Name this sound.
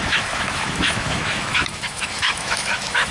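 dog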